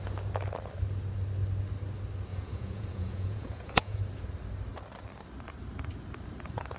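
Inside a passenger rail coach: a steady low hum with scattered small clicks and rattles, and one sharp click a little past halfway.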